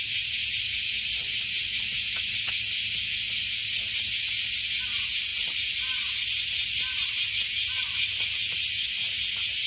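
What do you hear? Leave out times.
Steady, dense chorus of summer insects, high-pitched with a fast pulsing shimmer, typical of cicadas on a midsummer morning.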